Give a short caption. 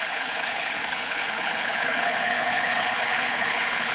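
CNC-converted Logan 12-inch lathe running steadily while its tool turns a spinning metal pulley blank, a cut the machinist feels is too big a bite. It runs as a steady machine noise with a few faint whining tones.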